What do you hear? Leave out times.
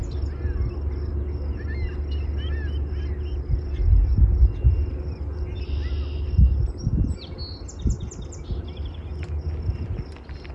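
A steady, high insect trill runs throughout, typical of crickets or katydids, with scattered short bird chirps over it. Beneath it is a low rumble.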